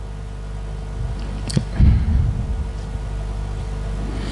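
Steady low hum of studio room tone, with one sharp click a little under one and a half seconds in, followed by a soft low thump.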